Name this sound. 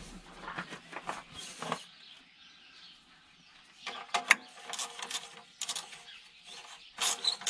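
ratchet wrench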